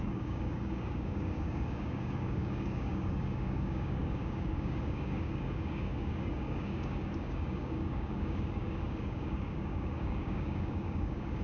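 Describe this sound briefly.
Car driving at motorway speed: a steady low rumble of engine and tyre noise.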